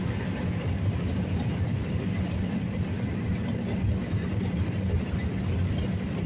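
A car heard from inside its cabin: steady engine and road noise, even throughout, with no single event standing out.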